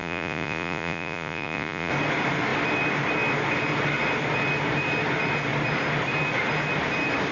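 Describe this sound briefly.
Commercial popcorn-making line running: electric motors and gearboxes humming steadily while popped corn pours and tumbles into a stainless-steel tray, with a high tone pulsing on and off over it.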